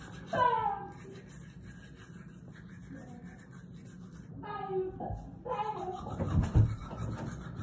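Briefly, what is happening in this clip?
Manual toothbrush scrubbing teeth in quick back-and-forth strokes, its bristles rasping steadily.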